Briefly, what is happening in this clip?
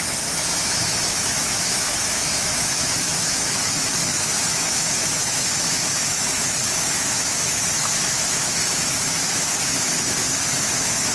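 Steady outdoor ambience: a high, even insect chorus over a constant rushing noise, with no distinct events.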